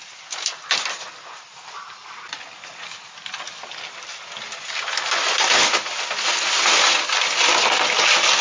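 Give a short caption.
Scattered light knocks and clicks of bamboo slats being handled and fixed onto a bamboo roof frame.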